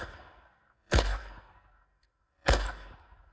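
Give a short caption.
Taurus TX22 Compact .22 LR pistol firing about two dozen sharp cracks.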